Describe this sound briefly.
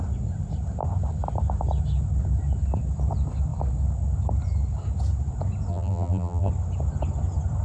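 A saddled horse walking on a dirt track, its hoofbeats coming as scattered light clicks over a steady low rumble.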